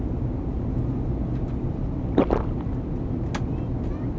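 Steady low drone of an airliner cabin in flight, with a short, louder noisy sound about two and a half seconds in and a couple of faint clicks.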